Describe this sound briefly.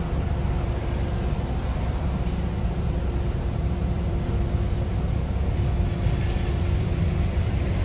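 Road traffic with a Canada Line SkyTrain passing on the elevated concrete guideway.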